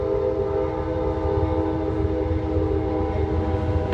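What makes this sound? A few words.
train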